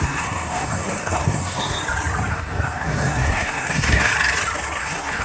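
Passenger train running along the track, heard at an open carriage door: a steady, uneven rumble of wheels on rail with a hiss of rushing air over it.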